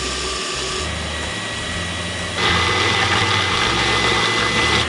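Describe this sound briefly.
Countertop blender running at speed, blending a liquid carrot cake batter.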